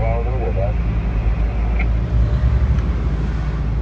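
Lorry's diesel engine running steadily, heard from inside the cab as it drives slowly, a low rumble throughout. A brief voice is heard right at the start.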